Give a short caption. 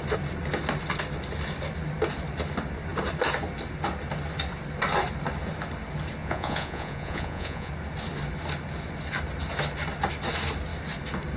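Cardboard packaging being handled: irregular taps, knocks and scrapes as small boxes are lifted out of a cardboard box and set back in it, over a steady low hum.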